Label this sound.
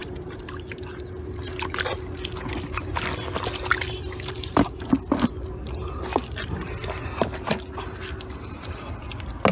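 water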